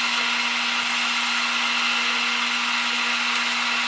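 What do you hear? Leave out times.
Metal lathe running steadily at about 570 RPM with a constant whine, while its parting tool cuts a groove into a 1¼-inch metal bar to part off a piece.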